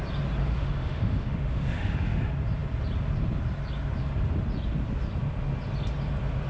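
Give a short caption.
Steady low drone of an idling diesel truck engine, with a few short faint chirps on top.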